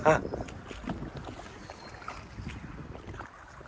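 Wind rumbling on the microphone over faint water sounds from a canoe being paddled. A brief bit of voice comes right at the start.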